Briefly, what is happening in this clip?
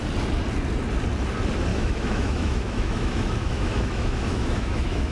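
Steady road and wind noise inside the cabin of a Chevrolet cruising at highway speed: a dense low rumble with an even hiss above it.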